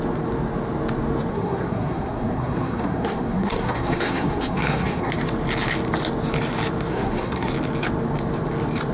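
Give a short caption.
Paper sticker sheets rustling and crackling as planner stickers are handled and peeled off, with a few sharp clicks.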